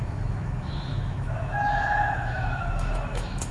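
A faint, drawn-out animal call about two seconds long, held on one pitch and then falling away, with a few faint clicks near the end.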